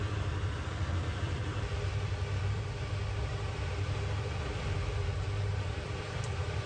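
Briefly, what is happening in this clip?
Ferry engines running, a steady low hum with even tones above it heard inside the passenger cabin.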